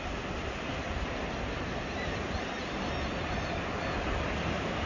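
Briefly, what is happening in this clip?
Gentle surf on a sandy beach: small waves breaking and washing up the shore in a steady wash, with wind buffeting the microphone.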